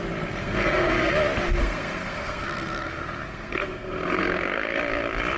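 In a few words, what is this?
motorcycle engine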